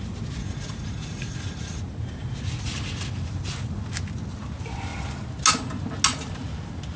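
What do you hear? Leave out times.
Hands working an old seat belt around an engine block as a lifting sling: faint rustling and scraping, with three sharp clicks.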